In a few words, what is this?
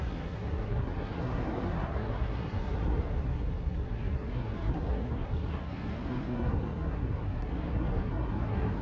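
surf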